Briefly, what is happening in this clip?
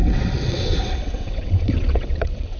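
Underwater sound through a camera housing: scuba divers' exhaled regulator bubbles gurgling and crackling, with faint high gliding whistles from dolphins.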